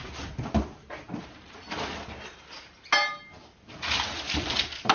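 Handling noises as parts are dug out of a cardboard box: knocks and clunks, then crinkly rustling of paper and plastic packaging from about four seconds in. A short high squeak stands out about three seconds in.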